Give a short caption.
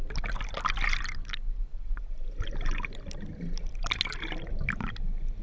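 Water gurgling and bubbling as picked up by an action camera held underwater, in uneven bursts with sharp clicks and knocks over a steady low rumble.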